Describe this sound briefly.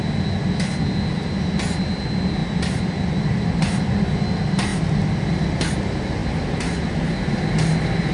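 Sorbini roller coating machine running.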